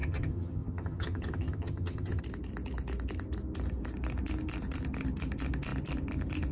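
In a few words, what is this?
glass tapping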